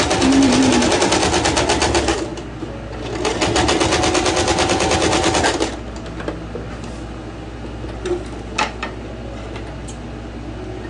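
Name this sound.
sewing machine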